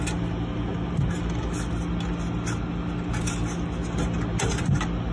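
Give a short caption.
Sharp clicks and knocks of a metal fan clip and the plastic fan frame against the fins of a Thermalright True Spirit 90M tower CPU cooler as the fan is hooked on by hand: about four clicks.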